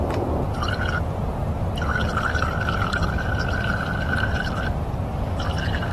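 Filtered water running through a folded parachute-nylon scarf and trickling into a plastic bottle. The thin stream stops and starts several times and makes a steady high note while it runs.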